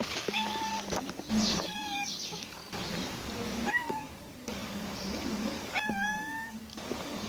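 Domestic cats giving faint, short meows, several in a row a second or two apart, each one bending in pitch.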